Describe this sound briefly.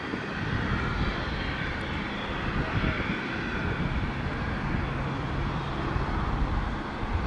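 Steady aircraft engine noise with a low rumble, mixed with gusts of wind on the microphone.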